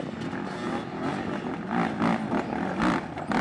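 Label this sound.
quad bike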